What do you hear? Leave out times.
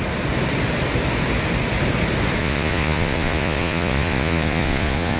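Steady rushing roar of Victoria Falls, the Zambezi pouring over the cliff into the gorge, an even, unbroken noise.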